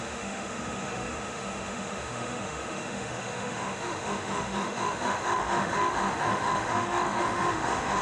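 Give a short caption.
Milling machine running an end mill through the steel breech end of a rifle barrel, cutting the extractor slot in repeated passes toward depth.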